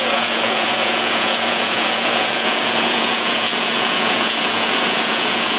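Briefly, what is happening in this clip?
Electric corn husking machine running steadily, its motor humming under a constant rushing noise as its rollers strip the husks from ears of corn fed through it.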